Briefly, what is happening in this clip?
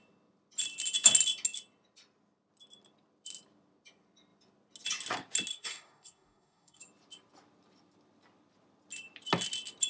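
Small bell inside a soft fabric cow-shaped baby rattle jingling as an African grey parrot shakes it in his beak, in four short bursts of rapid jingles with pauses between.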